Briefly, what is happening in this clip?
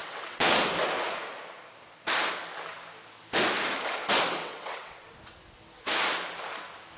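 Gunshots at a shooting range.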